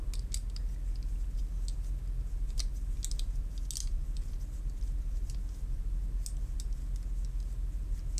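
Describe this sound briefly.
Light metal clicks and scrapes as a takedown finka knife is fitted back together by hand, its guard and metal fittings seating on the blade tang.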